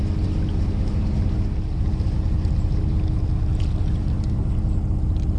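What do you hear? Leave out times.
Fishing boat's engine running steadily with a low hum.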